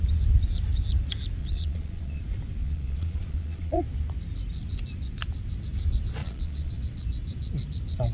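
Insects chirping, with a fast, even pulse of about five chirps a second setting in around halfway, over a low rumble and a few faint clicks.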